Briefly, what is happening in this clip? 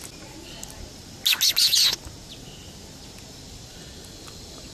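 A quick run of high bird chirps.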